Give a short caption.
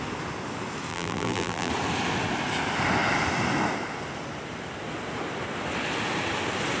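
Sea waves in strong surf breaking and washing up a sandy beach. Three louder breakers swell and fade.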